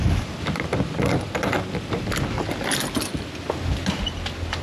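Keys jangling, with a run of sharp clicks and knocks as a house door is unlocked and opened. The loudest is a thump about a second in.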